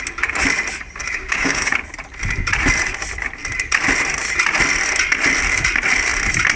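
A Ural motorcycle's flat-twin engine being kicked over with the kick-starter, clattering and clicking without catching. It is a long-stored engine that will not fire on its old ignition. The heavier kicking strokes start about two and a half seconds in.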